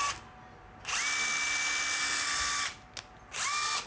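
Panasonic EZ7270 cordless impact driver's brushless motor run free with no load. There is a brief whir at the start, then a trigger pull of nearly two seconds whose whine rises as the motor spins up and then holds steady, then two quick blips near the end.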